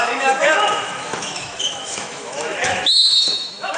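A handball bouncing amid players' shouting voices; about three seconds in, a referee's whistle blows once, one steady high note lasting just under a second.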